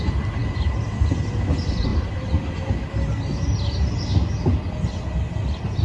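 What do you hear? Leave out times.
Southern Class 377 Electrostar electric train pulling away from the platform, its low rumble slowly fading as it recedes. Birds chirp repeatedly in the trackside trees.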